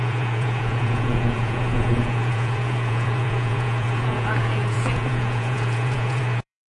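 Noodles being stirred and turned with a spatula in a nonstick frying pan, with the loudest knocks and scrapes between about one and two and a half seconds in. Under it runs a steady low hum. The sound cuts off suddenly near the end.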